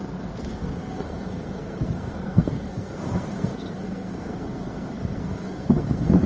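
Safari game-drive vehicle's engine idling steadily with a low hum. About five and a half seconds in, a short cluster of louder low rough sounds rises over it.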